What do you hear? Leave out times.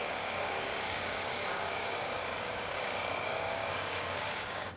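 A power saw cutting wood in three steady bursts.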